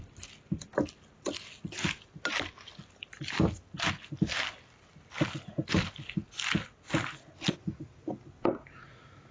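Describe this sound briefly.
A spoon tossing shredded lettuce with a white dressing in a glass bowl: irregular wet crunching and squishing.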